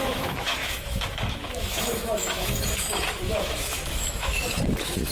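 Irregular knocks and clatter of debris with faint voices in the background; a quick run of knocks about five seconds in is the loudest part.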